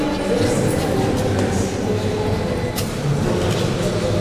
Convento de Crsito in Tomar, main hall chrch, people talking, ressonating in the space. Recorded with a pair of Primo 172 capsules in AB stereo configuration onto a SD mixpre6.